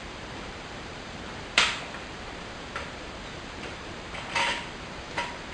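Metal parts of a tricycle's indoor roller stand clicking and knocking as it is fitted under the rear wheel: one sharp knock about a second in, then a few lighter clicks near the end, over a steady hiss.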